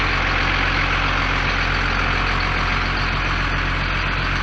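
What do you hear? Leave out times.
Ford 6.6-litre inline-six diesel engine of a 1989 Ford F800 bucket truck running steadily.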